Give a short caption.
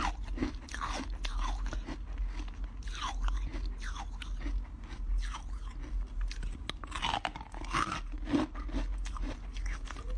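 Close-up biting and chewing of powdery carbonated ice blocks: a run of crisp, irregular crunches as the frozen blocks are bitten into and chewed.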